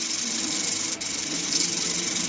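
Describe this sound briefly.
Hand file scraping across the steel jaws of a small hand vise.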